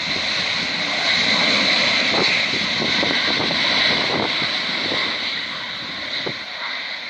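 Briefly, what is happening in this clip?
Boeing 737-800's CFM56 turbofan engines running loud as the airliner rolls out on the runway after touchdown.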